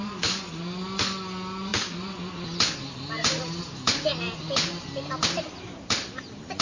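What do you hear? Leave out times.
Hand hammer striking a steel blade, forged from a car leaf spring, on a small steel anvil.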